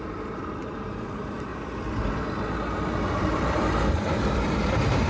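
A bus's diesel engine running as the bus approaches and passes close by, growing steadily louder.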